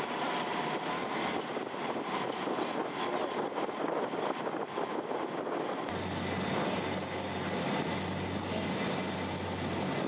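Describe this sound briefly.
Cruise boat under way.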